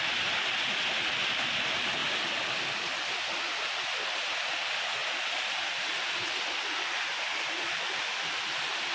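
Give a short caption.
Small waterfall splashing over rock into a shallow pool: a steady rushing of falling water.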